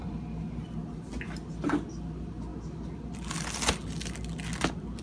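Phone handling noise as it is set in place, with crinkling plastic wrap on a store-bought pizza and a few light knocks, one about two seconds in and another near the end.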